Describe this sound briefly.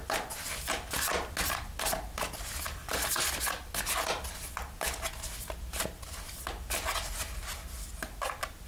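A deck of tarot cards being shuffled by hand.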